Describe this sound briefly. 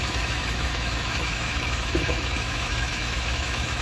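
Chicken drumsticks sizzling steadily in oil in a nonstick pan, over a steady low hum.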